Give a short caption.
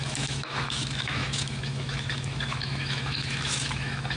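Close-miked eating sounds: chewing and crunching of burgers and fried food, heard as many small wet clicks and crackles, over a steady low hum.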